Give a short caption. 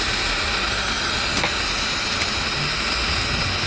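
Small butane torch burning with a steady hiss as it heats a plastic welder's tip, the hiss shifting in tone a few times, with a couple of faint clicks.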